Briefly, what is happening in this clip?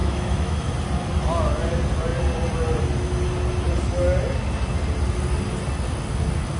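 Steady low roar of a glassblowing studio's gas furnaces and fans, with faint voices now and then.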